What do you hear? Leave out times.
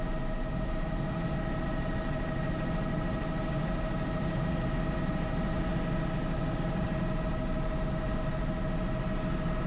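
Helicopter turbine engine and rotor running steadily, heard from inside the cabin: a continuous low rotor rumble under a steady turbine whine.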